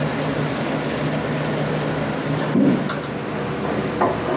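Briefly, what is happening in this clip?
Window box fan running with a steady hum and rush of air.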